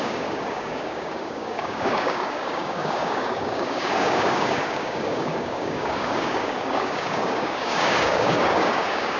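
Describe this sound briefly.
Light waves washing onto a pebble beach.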